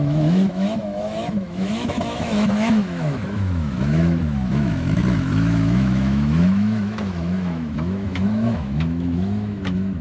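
Off-road 4x4's engine revving, its pitch rising and falling again and again as it is driven through deep mud, with a few sharp clicks in the second half.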